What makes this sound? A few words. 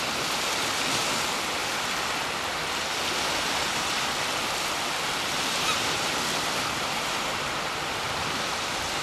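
waves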